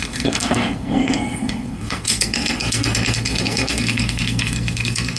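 Small screwdriver working the tiny screws of a Siemens MC60 mobile phone's plastic housing: quiet, scattered clicks and scrapes of the metal bit on screw heads and plastic.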